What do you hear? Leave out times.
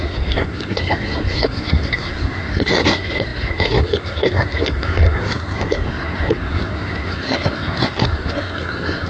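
A goat grazing close by, faintly heard tearing off and chewing grass and flowers.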